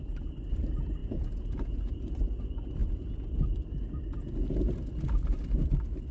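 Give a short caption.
Car driving slowly over a rough, rocky dirt trail, heard from inside the cabin: a steady low rumble of tyres and suspension with scattered knocks and rattles.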